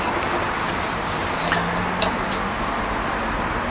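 Steady low background hiss, with a faint brief hum about halfway through and a couple of faint clicks.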